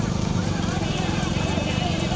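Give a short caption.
A pack of motorcycles running close together, their engines a steady hum under a crowd of men shouting.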